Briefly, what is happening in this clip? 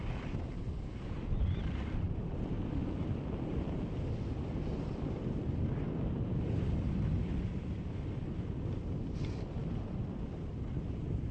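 Wind buffeting the microphone of a camera carried by a downhill skier: a steady rushing noise, heaviest in the low end.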